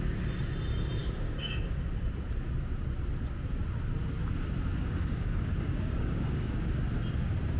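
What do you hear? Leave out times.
Steady city street traffic: cars and motorbikes passing on the road, a continuous low rumble.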